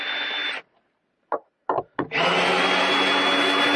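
Ryobi cordless driver sinking screws into a timber batten. A short run stops under half a second in, a few quick trigger blips follow, then a long steady run with a high motor whine starts about two seconds in.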